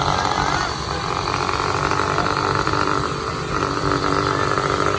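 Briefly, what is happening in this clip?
A crowd of small motorcycles running together at riding speed, engines droning steadily.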